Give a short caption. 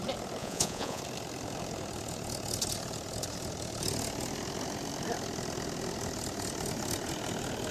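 Mahindra tractor's diesel engine running steadily at low speed.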